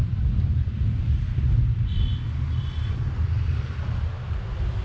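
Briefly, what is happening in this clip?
Steady low rumble of a car driving through city traffic.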